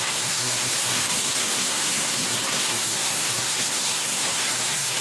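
Steady rain falling, an even hiss with no beat or voice over it.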